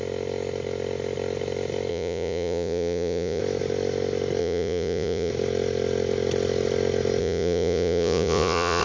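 Small dirt bike engine idling steadily, slowly growing louder. Near the end a louder engine note joins, revs up and settles at a higher pitch.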